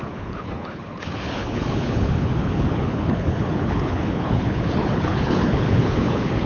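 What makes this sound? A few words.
ocean waves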